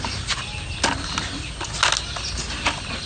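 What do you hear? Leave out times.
A few sharp clacks of plastic toy trucks being handled and set down.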